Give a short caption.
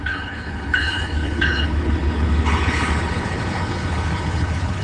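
Norfolk Southern diesel freight locomotive sounding its horn for a grade crossing.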